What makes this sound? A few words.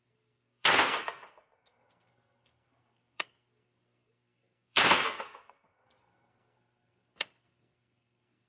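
pistol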